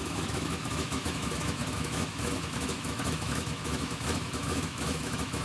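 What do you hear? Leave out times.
Car engine running steadily at low revs, with no hard full-throttle run.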